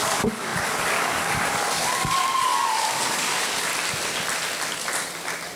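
Audience applauding, the clapping dying away near the end. A single sharp thump comes about half a second in.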